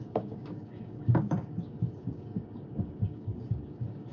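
Soft taps and low thumps of kitchen handling: a plastic measuring spoon tapping as dry seasoning is spooned from small bowls onto raw chicken in a stainless steel bowl, with the sharpest taps near the start and around one and a half seconds in.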